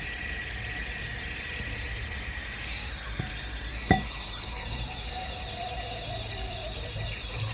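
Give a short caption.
A porous white block soaking in a glass bowl of water, fizzing and crackling steadily as air bubbles out of it.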